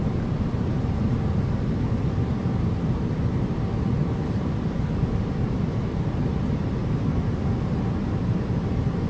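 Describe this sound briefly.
Airliner cabin noise.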